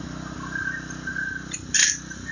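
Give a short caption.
Pressure washer engine running steadily with no water spraying.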